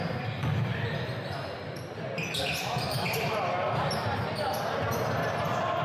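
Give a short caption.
Indistinct chatter of players and spectators echoing in a large gymnasium, with a basketball bouncing on the hardwood court.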